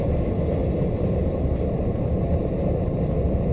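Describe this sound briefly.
Steady drone inside a lorry cab at motorway speed: the truck's engine humming low under tyre and road noise on a wet road.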